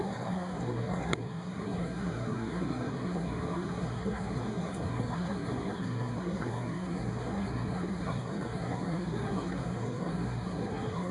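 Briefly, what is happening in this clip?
Aquarium air pump humming steadily.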